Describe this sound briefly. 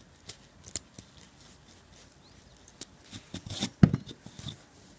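Small clicks, ticks and rustles of hand repair work on a wool pile rug, a metal needle and tweezers working yarn through the weave.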